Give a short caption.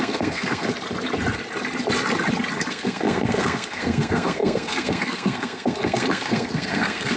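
Liquid fertilizer sloshing and churning in a plastic drum as it is stirred with a PVC pipe, in uneven strokes, over water running in from a hose.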